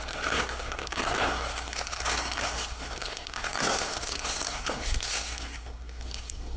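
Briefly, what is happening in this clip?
Thin clear plastic clamshell produce container being opened and handled: irregular crinkling and crackling of the plastic.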